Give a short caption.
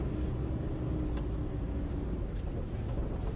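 EZ Pack rear-loader garbage truck driving, heard from its rear riding step: a loud, steady rumble of engine and road noise.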